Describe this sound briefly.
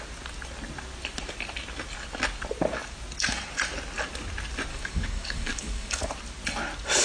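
Close-up eating sounds: a woman chewing and smacking food, with several loud noodle slurps.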